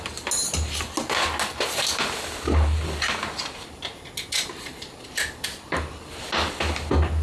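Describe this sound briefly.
Water trickling and dripping down a stone-tile wall into the water of a glass aquaterrarium, fed by a small submersible pump.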